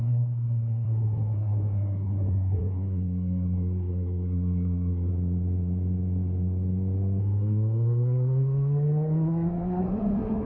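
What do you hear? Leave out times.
Suzuki GSX650F's inline-four engine under way.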